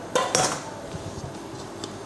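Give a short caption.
Kitchen utensils clinking, knocking and scraping against a mixing bowl while cake batter is mixed: a few sharp knocks, a longer scrape.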